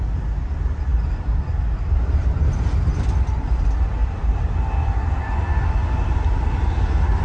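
Ride noise inside a moving Amfleet I passenger coach: a steady low rumble of wheels on rail, with a faint whine joining about halfway and the noise slowly growing louder.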